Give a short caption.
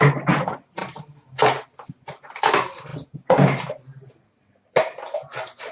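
Hands handling cardboard trading-card boxes and packs: an irregular run of rustling, sliding and tapping.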